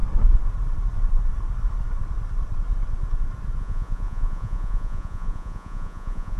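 Flowing river water with an uneven low rumble on the microphone, loudest in the first second or so and easing off after.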